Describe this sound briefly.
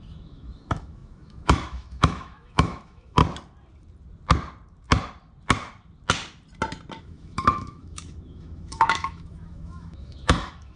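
A large camp knife, the Dark Timber Knives Devil's Horn, chopping wood into smaller pieces.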